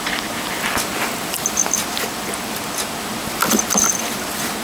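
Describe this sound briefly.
A cat's claws scratching and catching on a carpet-covered cat-tree post as it climbs and bats at a string toy: scattered irregular clicks and short scratchy rustles.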